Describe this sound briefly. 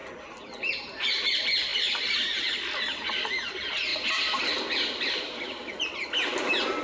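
Many birds calling and chirping at once in dense, overlapping bursts, with wings flapping as birds fly in and out of a feeding flock.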